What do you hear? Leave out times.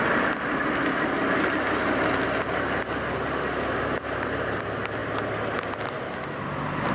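Kenworth semi trucks' diesel engines running.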